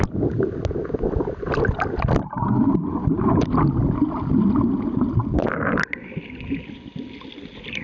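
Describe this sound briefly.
Underwater water noise around the camera: gurgling bubbles and rushing water, broken by many sharp knocks and clicks and uneven surges.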